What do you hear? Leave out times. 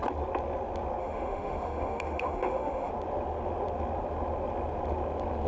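Steady wind rumble and tyre-on-asphalt noise from a bicycle rolling along a paved road, picked up by a handlebar-mounted action camera.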